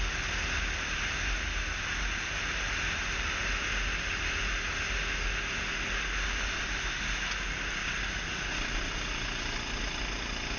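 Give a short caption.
A 390cc single-cylinder four-stroke kart engine running steadily at track speed, heard from the kart itself.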